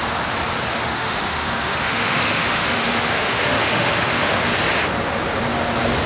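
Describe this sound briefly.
Garden hose spraying water over a car's hood and windshield in a steady hiss, rinsing the car down before it is soaped and washed.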